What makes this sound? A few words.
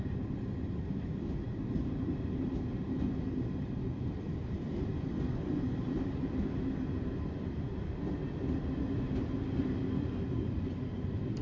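train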